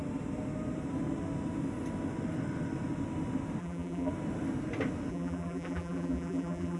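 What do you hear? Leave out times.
Diesel engine of a JCB 3DX backhoe loader running steadily under hydraulic load while the backhoe arm digs soil, with scattered knocks and clanks from the bucket and arm.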